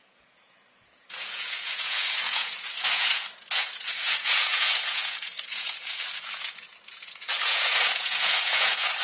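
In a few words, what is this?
plastic bag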